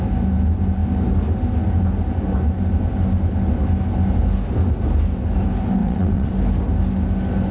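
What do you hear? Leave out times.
Train running at speed, heard from inside the driver's cab: a steady low rumble with a constant hum on top, unchanged throughout.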